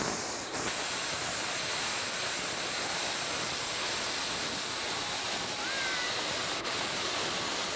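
Miniature live-steam locomotive venting steam: a steady hiss that settles in about half a second in.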